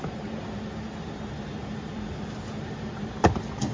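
Steady background hum with a sharp tap about three and a half seconds in and a lighter tap just after, as a molded dog chew is set down on cardboard.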